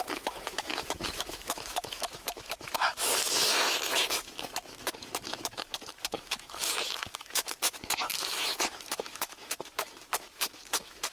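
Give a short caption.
Close-up mouth sounds of a person eating lobster meat: rapid, wet lip smacks and chewing clicks.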